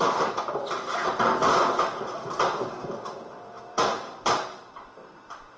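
An office computer and its CRT monitor being smashed: a rapid run of crashing, clattering blows, then two sharp bangs about half a second apart a little after three and a half seconds in, after which the din stops.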